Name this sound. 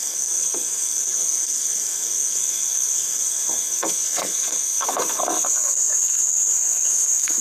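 insects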